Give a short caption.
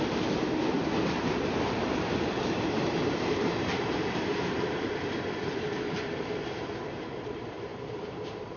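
A Class 47 diesel locomotive with its Sulzer twelve-cylinder engine hauls flat wagons past at close range.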